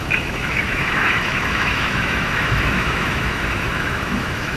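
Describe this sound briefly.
Kayak moving through calm water.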